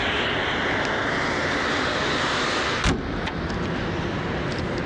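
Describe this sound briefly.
Steady loud rush of compressed air as the EU06 electric locomotive's air reservoirs are filled from an external 9 bar supply.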